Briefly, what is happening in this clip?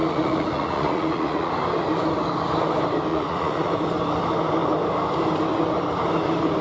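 EMD WDG4 diesel locomotive, a two-stroke EMD 710 engine, passing at speed with its horn sounding.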